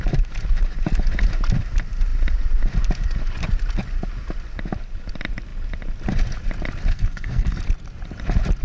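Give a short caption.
Mountain bike rattling over a rough dirt trail on a fast descent, picked up by a camera on the rider: a dense, uneven stream of sharp knocks and clatters over a steady low rumble.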